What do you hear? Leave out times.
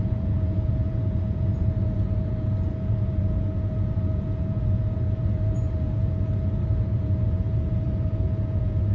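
Inside the cabin of a taxiing Boeing 787: a steady low rumble from its GEnx-1B engines at low thrust, with a steady whine on top.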